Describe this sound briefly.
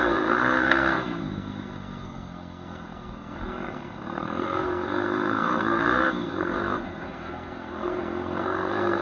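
Onboard sound of a four-stroke dirt bike engine riding off-road.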